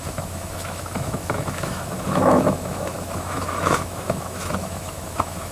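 Pokémon trading cards being sorted through by hand: faint rustling and light clicks over a steady background hum, with a brief louder rustle a little before two and a half seconds in.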